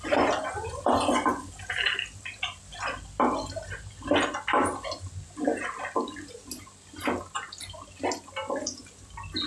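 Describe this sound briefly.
Wooden spatula stirring green cowpea beans into thick masala in a non-stick kadhai.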